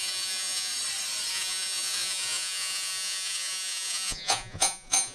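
Angle grinder cutting into a stone door threshold, a steady high whine with a grinding hiss. It stops suddenly about four seconds in, and several sharp metallic knocks of a hammer on a chisel follow, the loudest sounds here.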